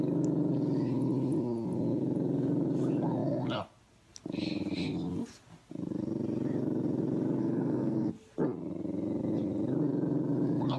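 Small short-haired dog growling in three long, rough growls, broken by short pauses about three and a half seconds in and again about eight seconds in.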